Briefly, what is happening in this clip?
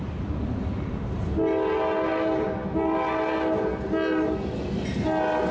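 A freight locomotive horn, on the lead GE C44-9W, sounds several blasts at a grade crossing.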